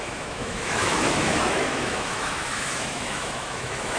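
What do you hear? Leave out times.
Sea surf breaking and washing up on a sandy beach.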